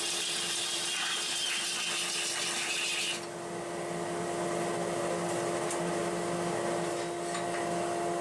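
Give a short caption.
Wood lathe spinning a walnut log while a gouge roughs it down: a steady motor hum under the rasping hiss of the cut.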